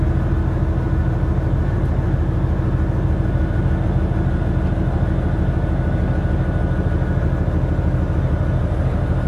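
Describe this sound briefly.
The 10D100 two-stroke opposed-piston diesel engine of a 2TE10M diesel locomotive running steadily: a deep, even drone that holds the same pitch.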